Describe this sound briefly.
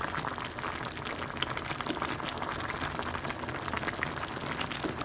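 Pan of chicken cabbage soup boiling on the stove: steady bubbling with many small pops, as a spoon stirs through the vegetables and broth.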